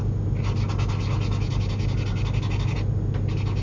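Jane Davenport Mermaid Marker paint pen scrubbing colour onto sketchbook paper in quick back-and-forth strokes: a fast scratchy rubbing that starts about half a second in, pauses briefly near three seconds, then carries on.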